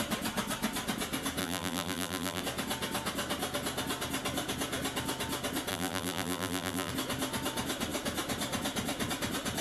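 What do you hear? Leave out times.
Air-powered ARO pump of a spray etcher running, driving hot ferric chloride etchant through the spray nozzles inside the chamber: a loud, rapidly pulsing hiss that follows the pump's back-and-forth piston strokes.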